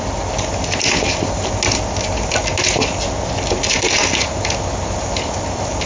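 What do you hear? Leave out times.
A kitten's claws scrabbling and clicking on a plastic laundry basket as it climbs over the rim, in irregular spells of quick rattling clicks.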